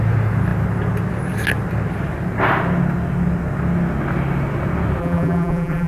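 A kitten's fur rubbing and brushing against the camera's microphone over a steady low hum, with a sharp click about one and a half seconds in and a short rustle about a second later.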